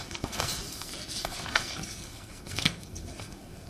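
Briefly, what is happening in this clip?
Sheets of paper being handled and slid across a desk.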